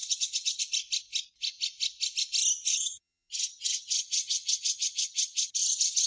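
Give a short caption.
Cucak jenggot bulbul singing in its rapid 'gacor' style.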